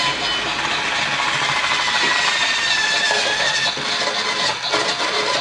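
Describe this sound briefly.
Battery-powered TrackMaster Spencer toy engine running along plastic track: a steady motor whir with the rattle of its wheels and tender on the track.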